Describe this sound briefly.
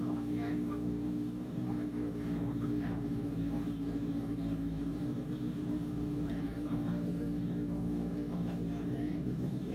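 Honda CBR650F's inline-four engine idling steadily.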